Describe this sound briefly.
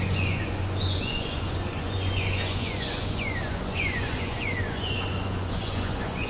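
Forest ambience.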